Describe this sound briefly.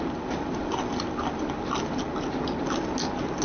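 Close-up biting and chewing of crispy fried chicken, the crunchy coating crackling in many small sharp crunches.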